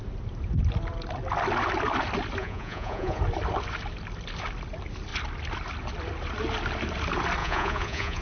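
Water sloshing and trickling as people wade waist-deep through a pond and handle a wet cast net, with a low thump about half a second in and a sharp click near the end.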